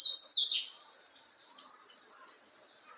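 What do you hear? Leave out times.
Young double-collared seedeater (coleiro) in brown plumage calling.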